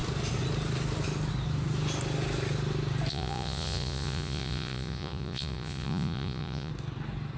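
A steady low engine hum, strongest in the first half and dying down about halfway through. A few sharp clicks cut through it.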